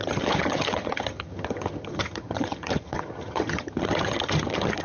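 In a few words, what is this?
plastic bottle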